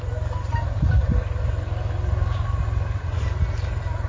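Wind rumbling on a handheld microphone, with a faint steady hum from a distant engine and a few soft thumps about a second in.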